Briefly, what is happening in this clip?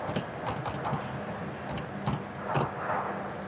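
Computer keyboard keys tapped one at a time as a number is typed in: faint, irregularly spaced clicks.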